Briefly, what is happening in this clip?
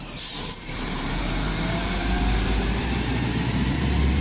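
Peterbilt 320 refuse truck with an Amrep Octo automated side-loader arm, engine running as the arm shakes out a recycling cart with a few knocks and clatters. After a brief dropout the engine rises and falls in pitch as the truck pulls along the street.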